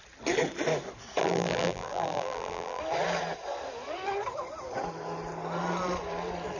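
Pro Boat Sonicwake V2 RC speedboat running fast across the water on its brushless electric motor, its whine rising and falling in pitch as it goes.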